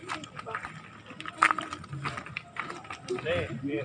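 Footsteps on a stony, leaf-strewn dirt trail: scattered irregular scuffs and clicks of several people walking, with faint voices of the group in the background.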